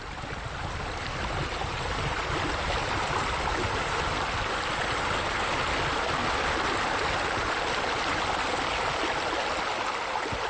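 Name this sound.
water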